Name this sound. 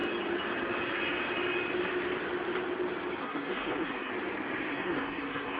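background noise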